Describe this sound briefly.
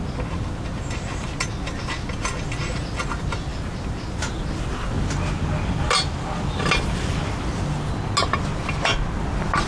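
Cast-iron Bee-Tee Whirlwind forge blower being handled and worked on.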